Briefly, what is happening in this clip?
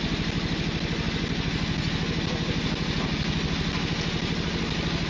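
A boat's engine running steadily, a constant low drone with a fast, even throb.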